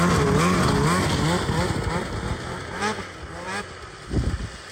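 Snowmobile with a Straightline Performance ultra light aftermarket muffler, loud, revving in quick blips and then pulling away across the snow. Its engine note fades with distance, with a couple more rising revs around the middle.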